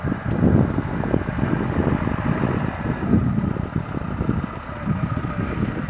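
MAN fire engine's diesel engine running as the truck drives slowly toward the microphone, with wind buffeting the microphone.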